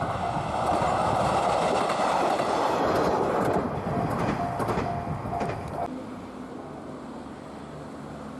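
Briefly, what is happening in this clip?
A JR West KiHa 120 single-car diesel railcar approaches and passes, its engine and wheels growing loud, peaking with a run of sharp clacks from the wheels over rail joints.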